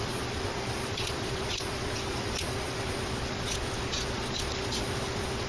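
Kitchen scissors snipping through the scaly skin of a tilefish. The snips are faint, short and irregular, about nine of them, the sharpest a little under two seconds and about two and a half seconds in.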